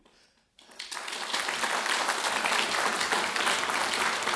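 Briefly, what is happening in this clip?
Audience in a hall applauding: many people clapping at once.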